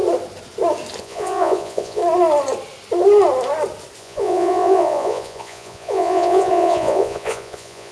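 Newborn Vizsla-Labrador cross puppy crying: a run of about seven mewling cries, short at first and growing longer, that stop about seven seconds in.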